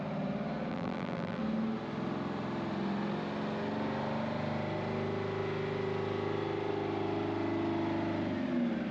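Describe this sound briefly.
Diesel semi truck engine running at low revs as the tractor-trailer rolls slowly past.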